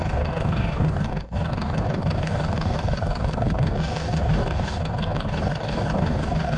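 Fishing boat's diesel engine running steadily while trolling, with one brief dip in level about a second in.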